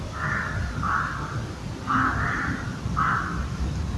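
A rook giving a series of short, faint, hoarse caws, about one a second.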